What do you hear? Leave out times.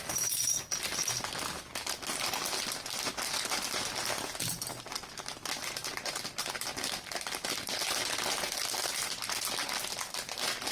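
Clear plastic zip bag crinkling and rustling as hands open it and pull out the phone repair tools inside.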